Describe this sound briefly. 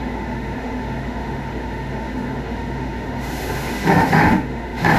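Steady hum of a shop fan and a running laundry machine.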